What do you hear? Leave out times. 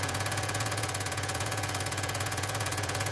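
8 mm cine projector running: a steady mechanical whirr over a constant low hum, with no change throughout.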